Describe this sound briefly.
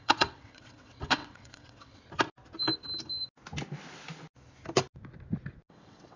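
Cans and small plastic bottles being set down one by one on a glass fridge shelf: a series of irregular sharp clinks and knocks.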